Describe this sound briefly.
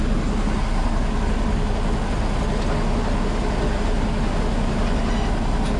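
Ford F800 grain truck engine idling steadily while the truck stands on the scale, heard from inside the cab.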